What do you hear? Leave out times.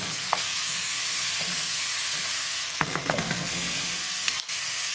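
Diced onion frying in hot oil in an aluminium pot, a steady sizzle.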